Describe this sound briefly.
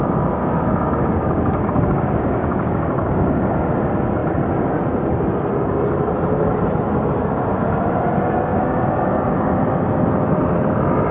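Paramotor engine running under a steady rush of wind on the microphone.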